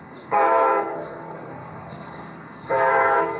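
Metra MP36 diesel locomotive's air horn sounding two short blasts, one about half a second in and one near the end, each a chord of several steady tones.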